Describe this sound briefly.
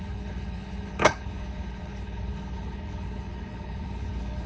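Steady low machine hum.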